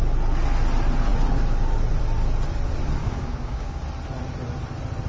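Steady low rumble of a moving van's engine and road noise, heard from inside the cabin, growing quieter about two and a half seconds in.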